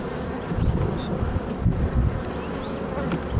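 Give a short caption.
Buckfast honeybee colony buzzing in a steady hum from the opened hive, with a few short low bumps and knocks from the hive being handled.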